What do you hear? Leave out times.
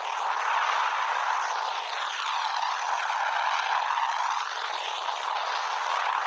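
Steady engine and rotor noise of a helicopter in flight. It sounds thin, with no deep rumble, and its tone slowly sweeps up and down.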